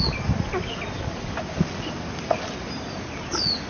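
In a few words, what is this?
bird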